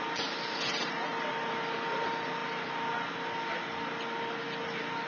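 City street ambience: a steady wash of traffic noise with a constant hum under it, and a couple of brief knocks about half a second in.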